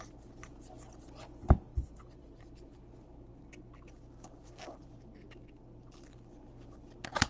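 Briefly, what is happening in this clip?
Trading cards being handled and flipped through in the hands: faint clicks and slides of card stock.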